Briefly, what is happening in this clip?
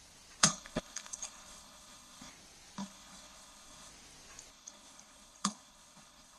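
Kitchen handling noise.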